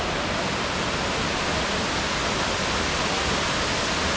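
Steady, unbroken rush of white water pouring down a rock cascade and rapids into a pool.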